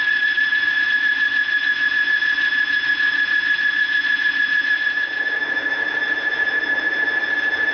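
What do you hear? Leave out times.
Small metal lathe running, turning a metal go-kart axle.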